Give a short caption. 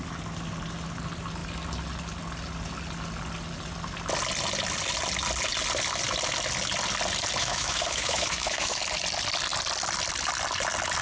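Water trickling and splashing from the wooden rim of a stone water basin onto a hand and the stone below, a steady spattering trickle.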